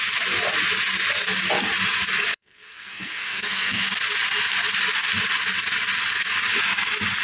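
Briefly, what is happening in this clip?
Batter-coated cauliflower pakoras deep-frying in hot oil in a karahi.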